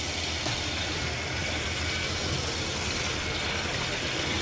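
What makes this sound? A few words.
motorcycle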